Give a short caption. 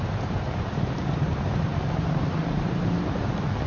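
Heavy rain falling steadily.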